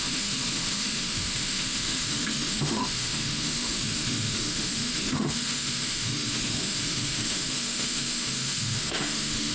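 Vegetables frying in a pan on a gas stove, a steady sizzle, with three brief knocks of cookware along the way.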